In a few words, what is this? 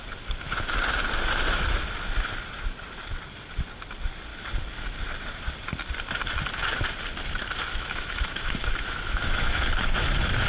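skis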